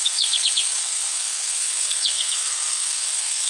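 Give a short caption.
Insects chirping: a steady high-pitched drone with a fast, faint ticking.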